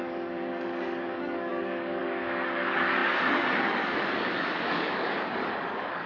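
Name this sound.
surf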